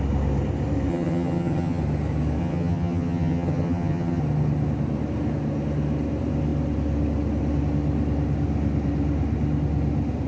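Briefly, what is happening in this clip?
Alsthom diesel locomotive No. 4218's engine working hard under throttle as the locomotive accelerates along the line, heard close from the cab window.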